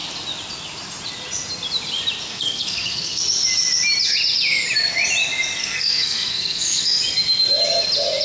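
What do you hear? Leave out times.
Dawn chorus of many songbirds singing over one another.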